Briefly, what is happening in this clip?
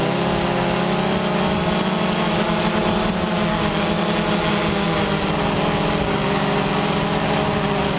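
Multirotor drone's electric motors and propellers humming steadily from on board, the pitch drifting slightly as the throttle changes.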